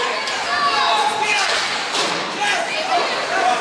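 Ice hockey game sounds in a rink: several voices calling and chattering at once, with a few sharp knocks from play on the ice.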